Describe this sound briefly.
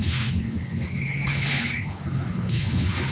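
Gravity-feed spray gun hissing as it sprays a melamine lacquer finish. It comes in bursts, cut by brief breaks where the trigger is let go.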